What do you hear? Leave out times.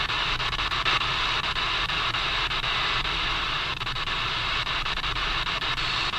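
Shortwave static hissing from the QFX R-35 portable radio's small speaker as it is tuned between stations.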